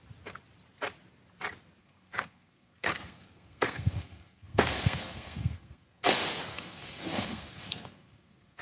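Long-handled hoe striking and scraping through dry grass and soil: a few short sharp strikes, then longer rustling scrapes in the middle, the loudest one lasting nearly two seconds.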